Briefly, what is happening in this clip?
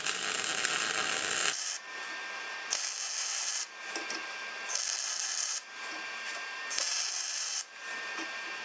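Metalworking on steel.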